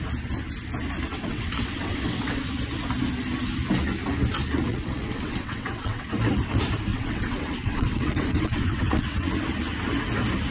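Copic alcohol marker's nib scratching and dabbing on paper in quick, short strokes, several a second, faint.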